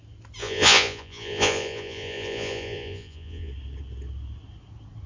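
Steam iron giving two sharp shots of steam, about half a second in and again shortly after, the second trailing off in a hiss.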